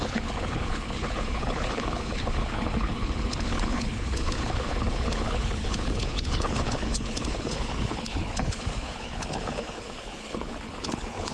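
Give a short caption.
Riding noise from an electric mountain bike on a trail: wind rumbling on the chest-mounted action camera, tyres running over rough ground, and a steady rattle of small clicks from the bike.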